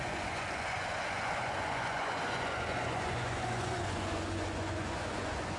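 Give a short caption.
Passenger train passing close by.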